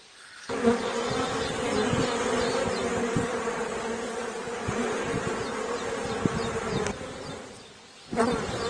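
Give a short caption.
Honeybees buzzing over an opened hive.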